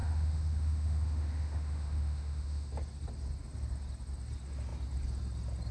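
Outdoor background: a steady low rumble with a thin, steady high-pitched tone over it, and a couple of faint clicks about three seconds in.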